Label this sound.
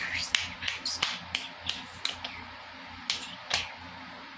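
hands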